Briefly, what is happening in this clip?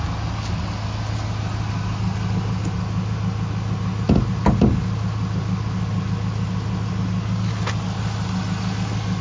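1999 Camaro SS's 5.7-litre LS1 V8 idling with a steady low hum. Several short, sharp knocks and clicks from the car's body and latches sound over it.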